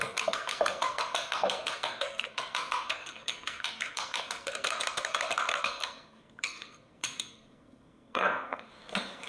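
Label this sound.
bowl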